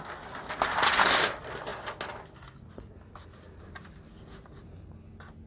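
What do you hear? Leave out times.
Clear plastic packaging sheet crinkling and rustling, with irregular clicks and knocks as a router is handled and lifted out of its box.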